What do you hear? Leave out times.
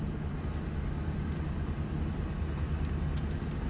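Toyota motorhome driving slowly, heard from inside the cab.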